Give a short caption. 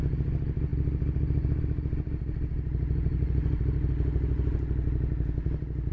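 Motorcycle engine running steadily at low revs as the bike rolls slowly.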